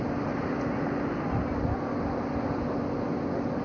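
A steady low mechanical hum holding one pitch without change, with wind rumbling on the microphone.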